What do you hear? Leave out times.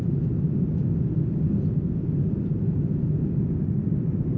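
Steady cabin noise of a Boeing 787-9 airliner in cruise flight: an even, low rush of air and engine noise.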